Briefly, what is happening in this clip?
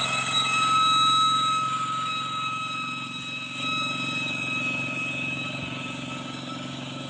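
Single-cylinder diesel engine of a two-wheel hand tractor running steadily under load as it drives on cage wheels through a wet rice field, with a steady high whistling tone over the engine.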